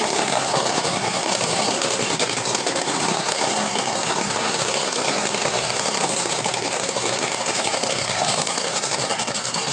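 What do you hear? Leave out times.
Top Fuel dragster engines, supercharged nitromethane V8s.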